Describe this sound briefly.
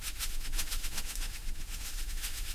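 Foil tea packet crinkling and rustling in the hand as dry tea leaves are shaken out of it into a cast-iron kettle.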